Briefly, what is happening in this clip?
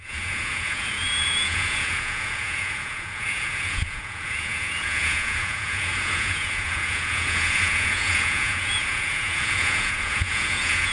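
Snowboard riding fast over packed snow: the board's base and edges hiss and scrape as it carves, while wind rushes and rumbles over the helmet camera's microphone. The noise cuts out for an instant a few times, with short knocks.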